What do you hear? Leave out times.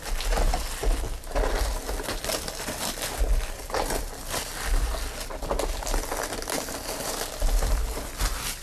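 Clear plastic shrink-wrap being torn and stripped off sealed trading-card hobby boxes, crinkling and crackling, with scattered knocks as the boxes are handled.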